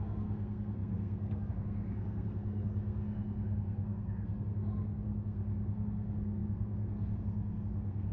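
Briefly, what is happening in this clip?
A boat's engine running steadily, a constant low hum.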